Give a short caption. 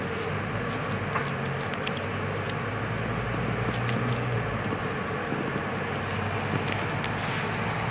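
Scania K320UB city bus running on the road, heard from inside the cabin near the front.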